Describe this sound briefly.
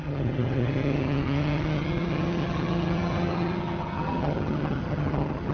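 Four-cylinder 1000 cc BMW sportbike engine heard from the rider's seat, revving up under acceleration.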